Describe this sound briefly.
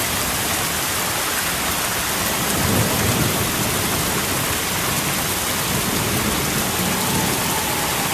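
Steady rain falling through a thunderstorm, with low thunder rumbling.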